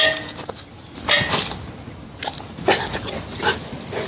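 A Belgian shepherd dog biting and mouthing a red rubber ball, with short sharp sounds. The loudest comes right at the start and another about one and a half seconds in, followed by lighter clicks a couple of seconds later.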